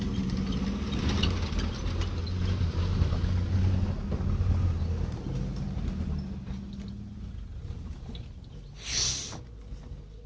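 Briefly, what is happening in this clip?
Suzuki off-road jeep's engine pulling under load on a dusty dirt track.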